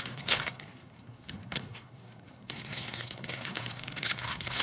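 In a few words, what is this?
card pack wrapper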